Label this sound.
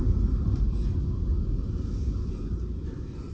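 bus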